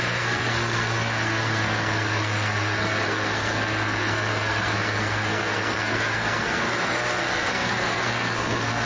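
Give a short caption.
Suzuki Swift Cup race car's engine running loud at a nearly steady pitch, with a dense rush of noise around it, as heard from a camera mounted on the car.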